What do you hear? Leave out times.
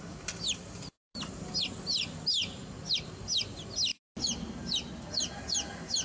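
A group of baby chicks peeping nonstop.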